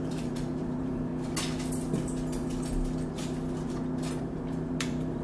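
Eating at the table: scattered sharp clicks and smacks of chewing, utensils and a straw in an iced drink, one every second or two, over a steady low hum.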